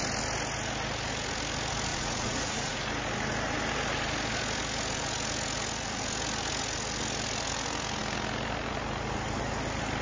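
Trailer-mounted Power Line pressure washer's 18 hp engine running steadily under load, together with the hiss of high-pressure water from a spinning surface cleaner on concrete.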